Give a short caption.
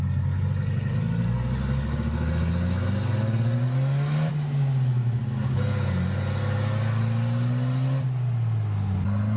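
Turbocharged Volvo 740 engine heard from inside the cabin while driving. The revs climb and fall back several times.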